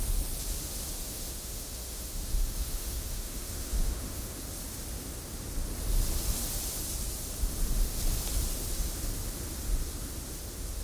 Field ambience 01
Open plough field , wind and noise of dry grass.